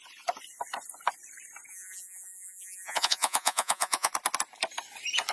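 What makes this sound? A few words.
hammer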